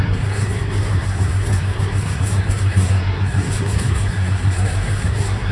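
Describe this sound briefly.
Fine, rapid scratching of 250-grit wet sandpaper rubbed by hand along the raised urushi lacquer and clay-powder filling of a crack in an earthenware vase, sanding the kintsugi repair's first layer down flush. It stops briefly a few times, over a steady low hum.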